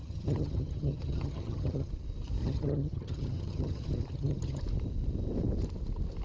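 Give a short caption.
Wind rushing over the microphone of a rider-mounted action camera as a mountain bike descends fast on dirt singletrack, with the tyres running over dirt and the bike rattling and knocking over bumps throughout.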